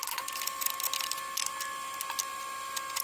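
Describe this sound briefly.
Irregular light clicks and taps of hand tools being handled and set down on a wooden bench, over a faint steady hum.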